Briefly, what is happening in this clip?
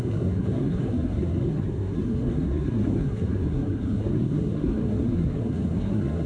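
Steady low rumble of a Boeing 737-800's CFM56-7B turbofan engines and airflow, heard inside the cabin from a seat over the wing as the jet climbs after takeoff.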